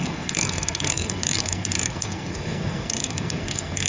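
Tying thread being wrapped and pulled tight over a clump of stiff elk hair on a fly hook, with fingers working the hair: irregular dry crackles and ticks.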